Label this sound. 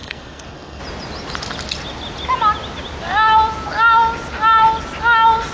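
dog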